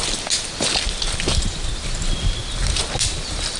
Copse by Portesham, Dorset, UK - Muddy walk